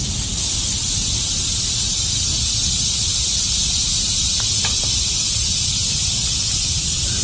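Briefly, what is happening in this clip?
Outdoor ambience: a steady high hiss over a low rumble.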